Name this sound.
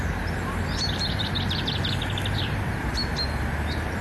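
songbird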